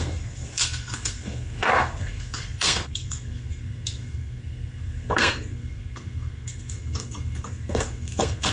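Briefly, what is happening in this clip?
Hand work on a vehicle seat: irregular clicks and taps of bolts and tools, with a few louder rustling scrapes of the vinyl seat cover being handled, over a low steady hum.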